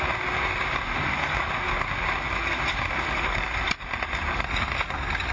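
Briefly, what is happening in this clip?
Off-road race truck driven hard at speed, engine running under load and buried in heavy wind and dirt-road noise. The engine's pitch drifts up and down as the driver accelerates and lifts.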